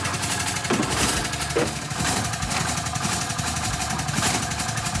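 Utility vehicle engine idling steadily, with a few scrapes and knocks of a pitchfork digging into wood-chip mulch in its dump bed.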